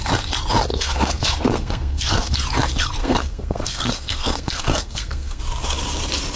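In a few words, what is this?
ice chewing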